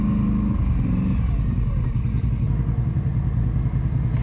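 ATV engine running steadily with a low, even pulse; a higher engine note drops away about a second in. A short clatter comes near the end.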